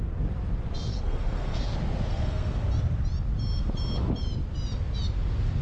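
Wind rushing over the microphone in flight under a paraglider, with a variometer sounding several quick clusters of short, high beeps, some rising in pitch. The beeping is the vario's climb tone, signalling rising air.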